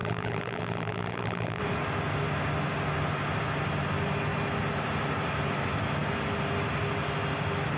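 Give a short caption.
Komatsu HD465-7 haul truck's six-cylinder diesel engine running steadily at around 1,400 rpm as the truck rolls slowly in low speed, heard from inside the cab.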